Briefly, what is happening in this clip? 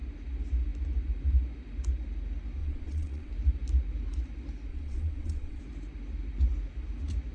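Paper handling on a cutting mat: hands pressing a small number piece onto a paper tag and shifting paper pieces, with faint scattered taps over a steady low rumble.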